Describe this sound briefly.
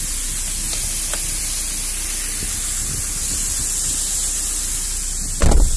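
Steady rushing hiss of a roadside waterfall heard from inside a car.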